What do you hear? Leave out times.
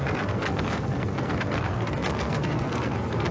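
Steady wind rush buffeting the microphone on a moving motorcycle, with the steady drone of a Hero Honda Splendor Plus's small single-cylinder four-stroke engine and its tyres on tarmac underneath.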